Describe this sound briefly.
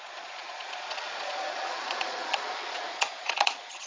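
Plastic air filter box parts being handled and fitted by hand: scattered light plastic clicks and knocks over a steady hiss.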